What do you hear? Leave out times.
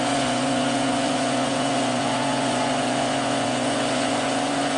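Lifted mud truck's engine held at high, steady revs as the truck churns through a deep mud pit. The pitch shifts slightly a few times without ever dropping off.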